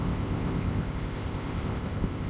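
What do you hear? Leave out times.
Motorcycle riding at highway speed: a steady, loud rush of wind and engine noise on the bike-mounted camera's microphone.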